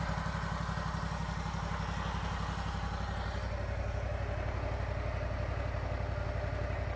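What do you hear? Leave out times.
Ditch Witch 1820 trencher's engine idling steadily.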